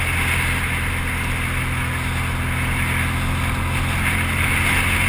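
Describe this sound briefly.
BMW R1200GS flat-twin engine running as the motorcycle rides along, with wind noise over the microphone.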